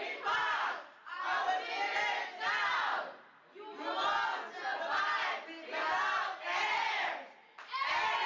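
A group of children shouting a team cheer in unison, in loud chanted phrases about one to two seconds long with short breaks between them.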